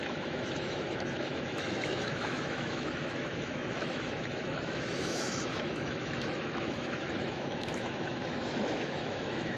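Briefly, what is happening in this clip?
Steady rushing of river water flowing past, close to the surface.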